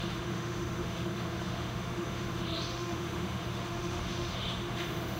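Backyard ambience: a steady low mechanical hum with a few short, rising bird chirps, about two and a half seconds in and again near four and a half.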